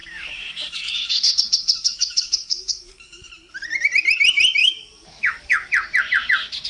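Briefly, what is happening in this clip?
Chestnut-capped babbler singing in a long series of phrases. Each phrase is a rising slurred note that runs into a fast rattle of short notes.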